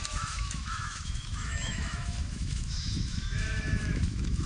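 A flock of sheep bleating, several animals calling at different pitches with wavering, quavering cries, over a steady low rumble.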